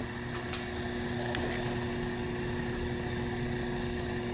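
Steady electrical hum with a low drone underneath, from the Harbor Freight electric motor running with no load on the mill-lathe. A small click right at the start and a faint tick about one and a half seconds in.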